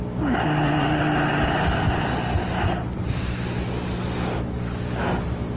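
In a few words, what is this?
breathing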